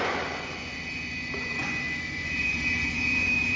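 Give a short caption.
Pallet board ripping machine running: its circular saw and chain conveyor whine and hum steadily while pallet boards are fed through the blade.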